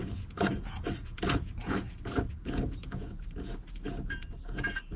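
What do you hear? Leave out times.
Millennium Marine R300 rod rack's aluminum upright being tightened into its threaded mounting bracket: a fast, irregular run of metal clicks and rubs.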